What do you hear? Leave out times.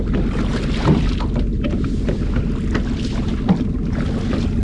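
Boat motor running steadily at slow trolling speed, with a few knocks and clatter on the boat's deck.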